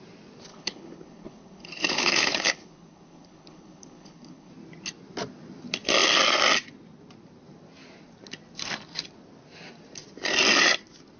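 Utility knife slicing through a printed image in three strokes, each under a second long, with a few small clicks between them.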